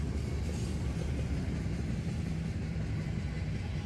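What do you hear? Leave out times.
Railroad cars rolling past on the track, a steady, loud rumble that carries on unbroken.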